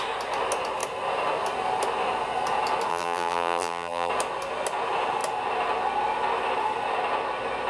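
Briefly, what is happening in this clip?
Cars of an MTH RailKing O-gauge model train rolling past on the track: a steady running whir with light, irregular clicking from the wheels over the rails.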